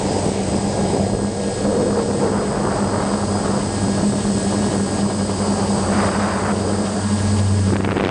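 DJI F550 hexacopter's six electric motors and propellers humming steadily in flight, heard up close from the camera mounted on the drone, with a steady low hum under a high, thin whine. The higher hiss softens near the end.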